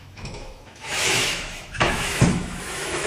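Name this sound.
sliding door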